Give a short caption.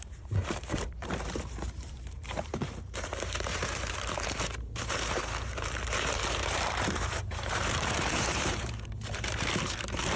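Plastic mailer bag and brown kraft packing paper crinkling as they are pulled open and off a coiled strap.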